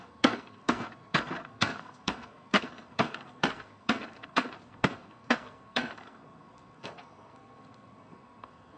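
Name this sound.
coal breaking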